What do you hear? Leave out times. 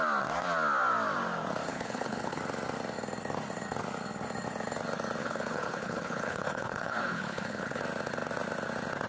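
A Chinese-made STIHL-branded two-stroke chainsaw runs without a break.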